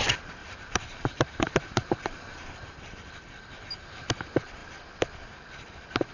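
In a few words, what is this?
fishing reel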